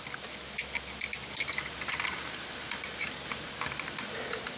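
Light, irregular plastic clicks and taps as a LEGO minifigure is pushed into the seat of a LEGO car, fingers knocking against the bricks and the lifted roof piece.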